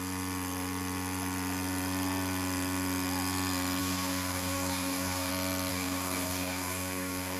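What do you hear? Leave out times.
Small engine of a remote-controlled floating pump boat running steadily under load, driving the pump that throws a strong jet of water through a hose.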